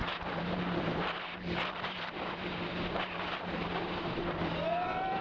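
Wind buffeting the microphone over the rush of water past a moving motorboat, with the boat's engine humming steadily underneath. Near the end a long, level high-pitched call comes in and holds.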